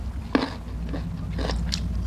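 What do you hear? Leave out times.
Close-miked eating: sharp, irregular crunches and chewing as food is bitten, over a low steady hum.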